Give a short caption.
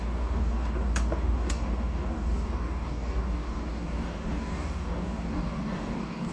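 Steady low mechanical hum and rumble.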